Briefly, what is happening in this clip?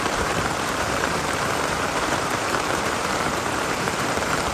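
Rain falling steadily: an even, unbroken patter of drops on surfaces.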